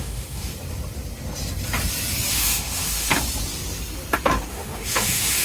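Steam hissing from a standing saddle-tank steam locomotive, growing much louder near the end, over a low rumble with a few light knocks.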